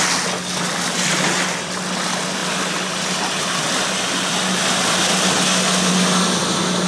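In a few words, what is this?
outboard motor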